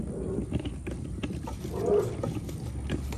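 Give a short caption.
A litter of American bully puppies moving and chewing in a wire playpen.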